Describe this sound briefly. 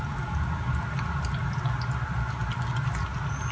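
A cat chewing pieces of shrimp: scattered small clicks over a steady low hum.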